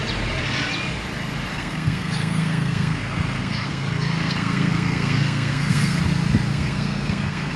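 Machinery running: a steady low hum that grows firmer about two seconds in, under a broad rushing noise.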